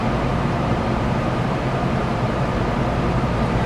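Room fans and an air conditioner running: a steady, even whoosh with a low hum underneath.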